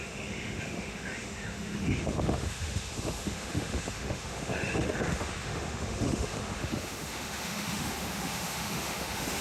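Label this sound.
combine harvester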